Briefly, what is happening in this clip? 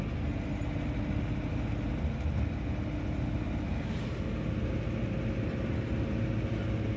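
Hindustan Ambassador car driving, its engine running steadily under a constant road rumble, heard from inside the cabin.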